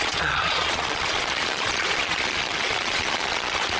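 Floodwater splashing and sloshing steadily as a person wades through it, with scattered small splashes and one brief louder sound about half a second in.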